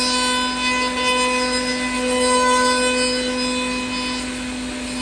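Spindle of a 5-axis CNC router running at steady speed while its cutter machines a curved wooden chair part: a steady tone with a row of overtones over the hiss of the cut.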